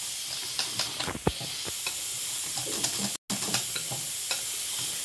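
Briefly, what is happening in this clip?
Wire whisk stirring cake batter in a ceramic bowl.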